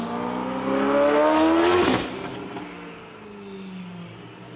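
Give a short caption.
Ferrari 488 Pista's twin-turbo V8 through a Novitec exhaust, accelerating out of a hairpin. Its note holds steady.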